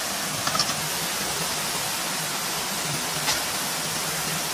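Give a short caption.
Steady hiss of water, with about ten sharp clicks and knocks scattered over it.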